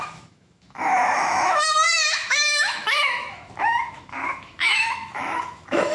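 French bulldog puppy whining and yelping in a string of short high calls, one wavering, ending on a rising whine.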